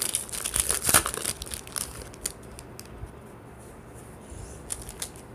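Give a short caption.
Topps Series 2 baseball card pack wrapper being torn open and crinkled by hand.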